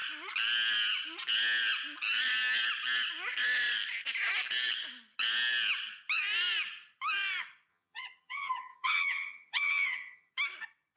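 A macaque's high-pitched calls, one after another in quick succession, then breaking into shorter, quieter calls with gaps between them for the last third.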